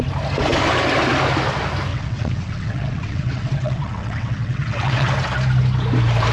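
Small sea waves washing in among breakwater blocks, swelling twice, about half a second in and again about four and a half seconds in, over a steady low hum.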